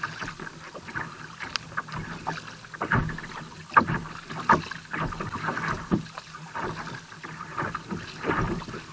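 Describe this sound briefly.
Water slapping and splashing against a kayak's hull in choppy water as it is paddled, with wind on the microphone.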